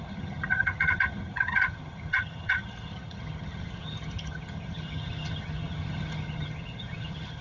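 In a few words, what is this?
turkey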